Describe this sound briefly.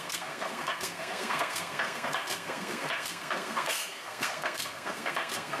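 Crossley Bros single-cylinder horizontal stationary engine running, with a rapid, uneven clatter of metallic clicks and knocks.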